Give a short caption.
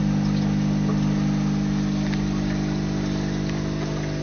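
A homemade terrarium rain system running: the small electric pump hums steadily while its spray hisses and patters on the glass and plants, with a few scattered drip clicks.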